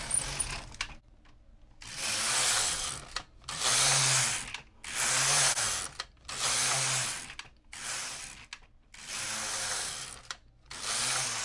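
Silver Reed LK150 knitting machine carriage pushed back and forth along its plastic needle bed, knitting row after row: a scraping, rattling slide for about a second on each pass, with a short break at each turn, one pass every second and a half or so, about nine times.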